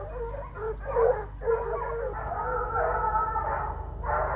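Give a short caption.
A pack of scent hounds giving tongue: many short, overlapping baying calls.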